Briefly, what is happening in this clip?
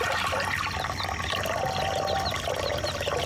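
Water poured from a bucket splashing into a shallow bowl on the ground, in several pours, with chickens clucking between them. A steady high insect drone runs underneath.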